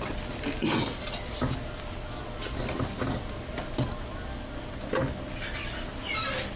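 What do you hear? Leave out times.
Scattered light clicks and taps as a CRT television's main circuit board is brushed clean with a paintbrush and handled, over a faint steady hum.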